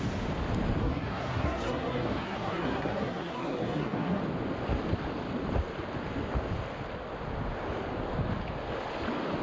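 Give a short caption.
Whitewater rapid rushing loudly and steadily around a kayak as it runs through the waves, with wind buffeting the action camera's microphone.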